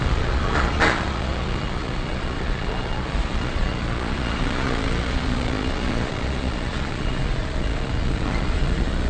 朝陽市場, Taoyuan City - Old traditional market
Walking in the Old traditional market, traffic sound